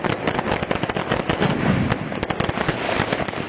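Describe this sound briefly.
Aerial fireworks display.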